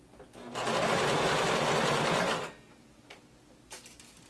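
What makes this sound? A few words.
sewing machine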